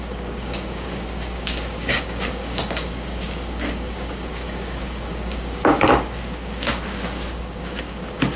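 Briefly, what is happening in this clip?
Scissors cutting and prying at the packing tape and flaps of a cardboard shipping box.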